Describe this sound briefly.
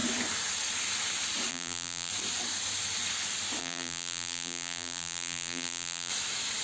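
Diced boiled turnips sizzling in hot oil in a non-stick frying pan, with a spatula scraping and stirring through them in short, irregular strokes.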